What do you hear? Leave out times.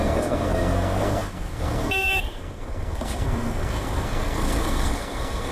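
KTM Duke 250 single-cylinder motorcycle running along the road with wind and road rumble.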